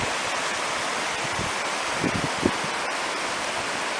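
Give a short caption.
Steady rushing of a shallow braided mountain creek running over gravel, with gusts of wind buffeting the microphone.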